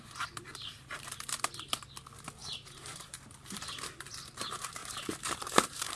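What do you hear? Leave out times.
Cardboard parcel being torn open by hand: ripping and crinkling of cardboard and packing.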